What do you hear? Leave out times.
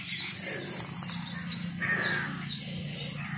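Birds calling.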